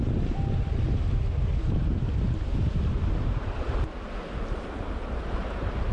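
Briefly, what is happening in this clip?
Wind buffeting the microphone over the steady rush of a fast, shallow river.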